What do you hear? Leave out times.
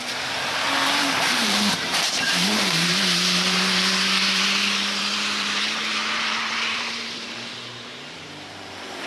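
Rally cars accelerating hard one after another, each engine revving up and dropping back with every gear change, the sound swelling and fading as one car goes and the next arrives.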